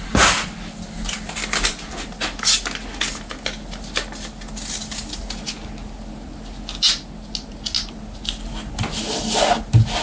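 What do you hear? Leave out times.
Large vinyl wall sticker being handled, peeled and pressed onto a wall by hand.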